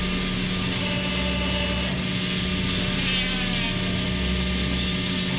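Industrial round waste baler running as it bales worn car tyres: steady machine noise with a constant low hum and a dull low throb that comes back every second or two.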